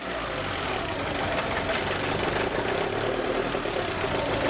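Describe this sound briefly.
Fiat Ritmo 130 TC Abarth's two-litre Lampredi twin-cam four-cylinder, fed by two twin-choke horizontal carburettors, running with the throttle blipped.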